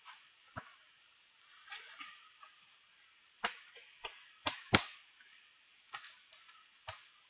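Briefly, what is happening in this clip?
Sparse light clicks and knocks from hands handling laptop parts while a display panel is being fitted to the bare motherboard.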